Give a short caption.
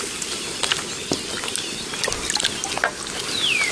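A pot of soup boiling, bubbling with sharp pops and crackles.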